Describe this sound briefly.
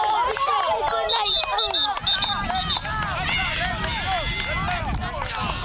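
Several children shouting and yelling excitedly over one another, their high voices overlapping throughout, over a steady low rumble.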